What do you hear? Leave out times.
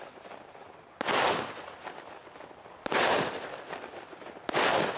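Consumer fireworks from Vulcan's Soul Crushers assortment firing shot after shot, each breaking in the air with a sharp bang that echoes away.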